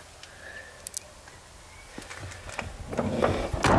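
A small hatchback's car door shut with one sharp thud just before the end, after a couple of seconds of building low rumble from wind and handling on the microphone.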